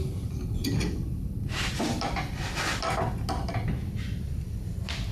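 Ratchet wrench tightening the centre bolt of a jawed gear puller on the crankshaft pulley of a Rotax 277 two-stroke engine. A few scattered metallic clicks and creaks sound as the bolt is forced in to pull the pulley off, over a low steady hum.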